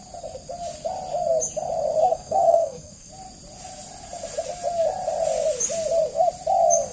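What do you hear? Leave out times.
Pigeons cooing over and over, in short bursts of low, wavering notes with brief pauses between them.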